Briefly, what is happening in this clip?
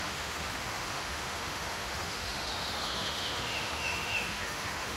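Tropical rainforest ambience over a steady hiss.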